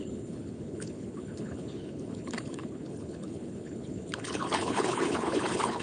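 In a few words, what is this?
water splashing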